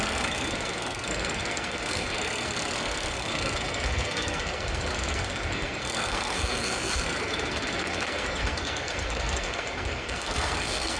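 Spinning reel ticking softly and steadily while a hooked steelhead is played on a bent rod, over a low rumble.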